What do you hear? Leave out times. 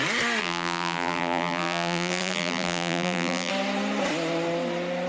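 Rally car engine revving hard through a hairpin.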